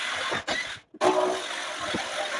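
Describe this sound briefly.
Handheld corded electric drill running under load, drilling. It stops and restarts abruptly several times.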